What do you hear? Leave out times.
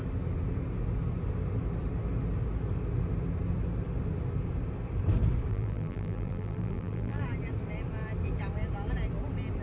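Steady road and engine noise heard from inside a moving car's cabin, mostly deep rumble.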